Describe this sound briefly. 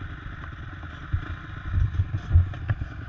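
Dirt bike engines idling, with several sharp knocks and clicks.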